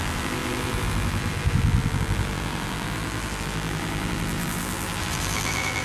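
Low, steady rumble of city road traffic, swelling briefly about one and a half seconds in.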